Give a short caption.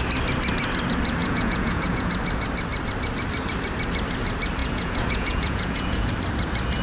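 Great spotted woodpecker nestlings calling from the nest hole in a fast, unbroken chatter of short high notes.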